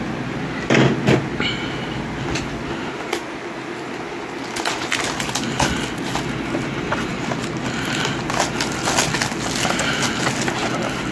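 A trading-card hobby box being handled, with a couple of sharp knocks about half a second in. Then its plastic shrink-wrap crackles and crinkles as it is torn off and the cardboard flap is opened.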